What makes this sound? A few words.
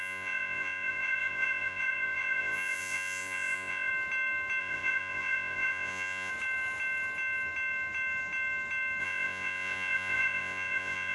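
crossing bell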